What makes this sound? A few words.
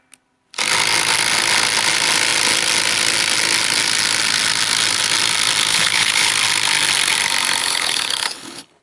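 impact driver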